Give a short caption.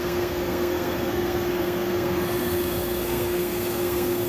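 MultiCam CNC router running, with its spindle and dust-collection hose.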